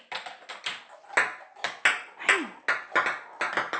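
Small hard plastic balls from a 4 Gewinnt Action game bouncing off a tabletop and striking the plastic Connect 4 grid in quick succession: a rapid, irregular run of sharp clicks and taps, about three or four a second, each with a short bright ring.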